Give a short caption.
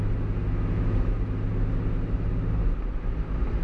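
Toyota Supra's straight-six engine heard from inside the cabin, pulling through the gears.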